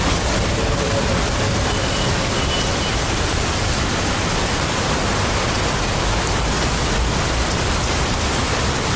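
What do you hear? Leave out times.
Steady heavy rain of a thunderstorm falling on hard surfaces.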